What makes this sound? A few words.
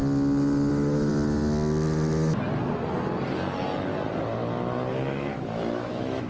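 pit bike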